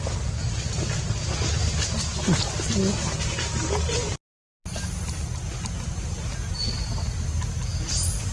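Outdoor ambience: a steady low rumble with faint, indistinct voices and a few brief faint sounds. The sound drops out completely for about half a second midway.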